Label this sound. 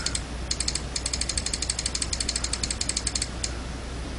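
computer clicks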